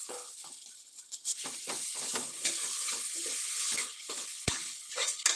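Tomatoes, onions and spices sizzling in hot oil in a pressure cooker while a ladle stirs them, scraping and knocking against the pot. The sizzle grows louder about one and a half seconds in, and there is one sharp knock nearly four and a half seconds in.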